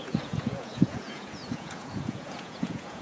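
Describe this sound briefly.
A horse cantering on a sand arena: a run of faint, irregular, muffled hoofbeat thuds.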